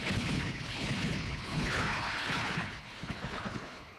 erkrath-hochdahl, hochdahlerstr, bahngleise
passierender zug an deutschlands steilstem streckenanstieg, mittgas
- soundmap nrw
project: social ambiences/ listen to the people - in & outdoor nearfield recordings